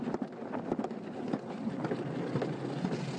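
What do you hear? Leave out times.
Alpine slide sled running down the concrete track: a continuous rough rumbling scrape, with wind on the microphone.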